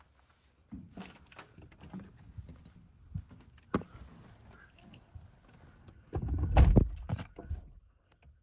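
A few light knocks and clicks inside a car, then, about six and a half seconds in, a cold Mercedes-Benz engine is started: a loud, low burst of the starter and the engine catching, lasting about a second, then settling to a quiet idle. The engine is stone cold after three days parked.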